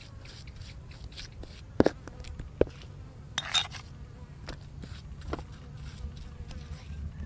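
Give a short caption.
Metal spoon clicking and scraping as wet chili paste is spooned and spread over raw chicken wings on a woven bamboo tray, in several short bursts of scraping between scattered clicks, over a faint steady buzz.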